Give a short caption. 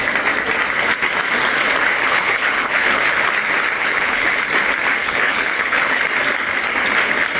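Audience applauding.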